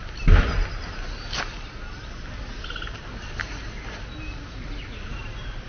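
A single heavy thump about half a second in, then quiet outdoor ambience with a few faint footsteps on a gravel path and thin, distant bird chirps.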